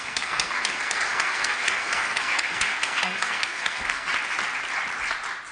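Audience applauding, a dense steady clapping that starts at once and dies away near the end.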